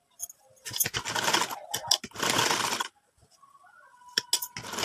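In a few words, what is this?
sewing machine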